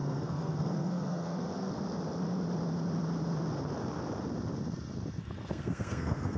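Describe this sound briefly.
Wind rushing over the microphone and road noise from a moving vehicle, a loud steady rush.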